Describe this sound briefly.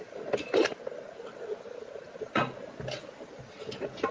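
Metal loft ladder clanking and knocking as someone climbs down it through the attic hatch.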